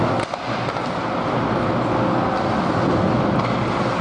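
Ice hockey play in an indoor rink: a steady wash of skates scraping on the ice and rink noise, with a few sharp clacks of sticks and puck.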